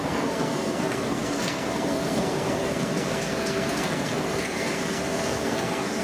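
Foundry sand dispenser running steadily with a constant machine hum, as resin-bonded molding sand pours from its chute into a steel molding flask.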